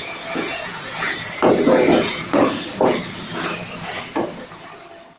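Steel spoon stirring and scraping a crumbly paneer mixture around a nonstick pan, with a few sharp knocks among the scraping. The sound cuts off suddenly near the end.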